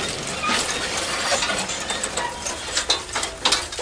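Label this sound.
manure spreader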